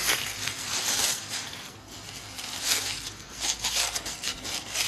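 Clear plastic wrapping crinkling and rustling in irregular crackles as it is handled and pulled off a lightsaber.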